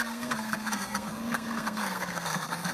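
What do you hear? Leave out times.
Pampered Chef Deluxe blender motor running continuously, grinding roasted hazelnuts and coconut oil into a nut butter.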